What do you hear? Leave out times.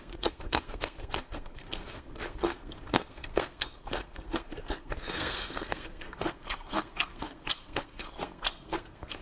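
Close-miked eating sounds: crisp crunching and wet chewing as a person bites into raw shallots and fresh red chili peppers, a dense run of crunches throughout.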